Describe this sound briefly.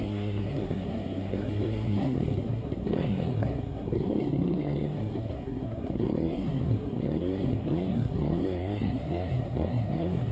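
Enduro dirt bike engines running.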